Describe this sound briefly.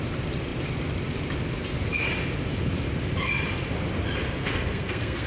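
Steady low rumble of a car ferry's engines heard from on board.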